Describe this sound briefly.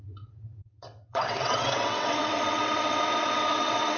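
A few faint knocks.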